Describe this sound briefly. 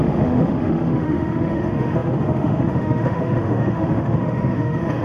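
Bell Jet Ranger helicopter's turbine engine and rotor running steadily in cruise flight, heard from inside the cabin, with a steady high whine over the constant rumble.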